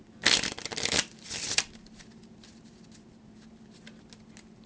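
A deck of playing cards being shuffled by hand: two loud bursts of rattling card noise in the first two seconds, then only faint clicks as the cards are handled.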